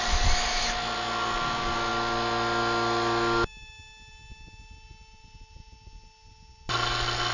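Electric rotary-vane vacuum pump running steadily, pumping the air out of a bell jar. Its noise drops abruptly to a quiet hum with faint ticking about three and a half seconds in, then returns at full level about three seconds later.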